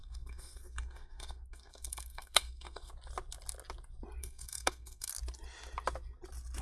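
Laptop screen bezel being pried off with a metal prying tool: a run of irregular clicks and small snaps, two of them louder, as the bezel comes away from the double-sided adhesive tape holding it to the screen.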